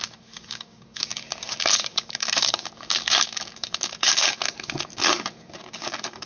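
Foil-lined trading card pack being torn open and crinkled by hand: a run of sharp crackling tears and rustles, loudest about four and a half to five and a half seconds in, then dying down.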